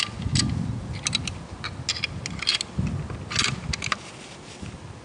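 Bolt of a Remington 700 in 300 PRC being worked by hand: a string of short metallic clicks and clacks as the action is opened, a round is single-fed and the bolt is closed, with one sharper clack about two-thirds of the way through.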